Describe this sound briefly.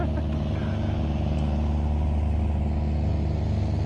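Towboat's diesel engine running with a steady low drone as it pushes a work barge past.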